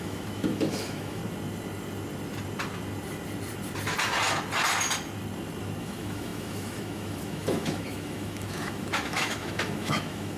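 Fish being filleted with a knife on a plastic cutting board: scattered light knocks and taps of the blade and the fish against the board, and a scraping rustle of about a second near the middle, which is the loudest sound, all over a steady low hum.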